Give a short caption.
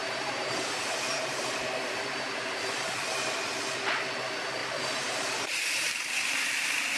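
Handheld electric drill spinning a homemade drum of stacked discs against a rusty flat steel bar, scouring off the rust: a steady high whine over a scratchy grinding hiss.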